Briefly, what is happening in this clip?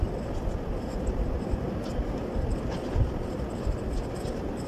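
Graphite pencil scratching on paper in quick, short shading strokes, with frequent low bumps underneath.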